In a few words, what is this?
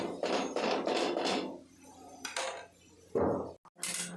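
metal utensils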